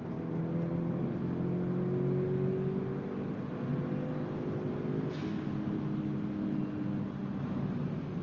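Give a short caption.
Mitsubishi Lancer Evolution's turbocharged four-cylinder engine heard from inside the cabin on track, revving up hard under acceleration and falling in pitch at gear changes and when easing off for corners. Three short sharp noises come at changes in engine note.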